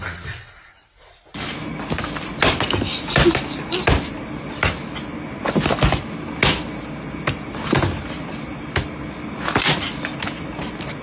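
A cat's paw patting and thumping on a paperback book: about ten irregular sharp taps, a steady low hum beneath.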